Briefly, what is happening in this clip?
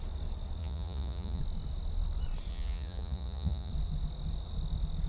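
A steady high-pitched insect trill over a low rumble of wind on the microphone, with a few faint short chirps.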